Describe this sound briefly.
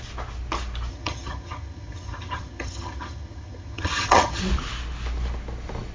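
Scattered small knocks and rustles of someone moving about a small room.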